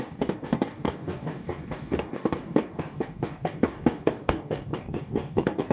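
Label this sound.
drum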